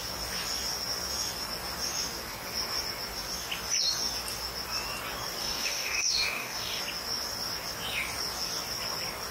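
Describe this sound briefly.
Forest ambience: a steady high insect trill.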